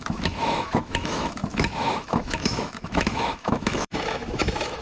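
Hand hammer striking hot steel on an anvil at a blacksmith's forge, with sharp, irregular blows about two or three a second over a steady rushing noise.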